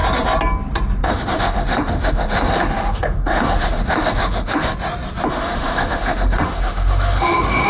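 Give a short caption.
Flat metal hand file scraping back and forth in quick strokes on a Mini Cooper's front brake caliper carrier bracket, filing the pad seats clean.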